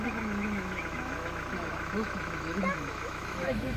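Steady low hum of a vehicle engine running, with faint voices talking quietly and a steady fine pulsing chirr of insects.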